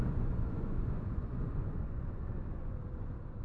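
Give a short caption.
Wind buffeting the helmet microphone over the running engine of a 1987 Honda XL600R, a 589cc single-cylinder, at road speed.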